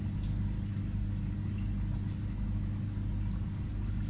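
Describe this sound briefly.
Aquarium filter pump humming steadily, with a faint wash of moving water.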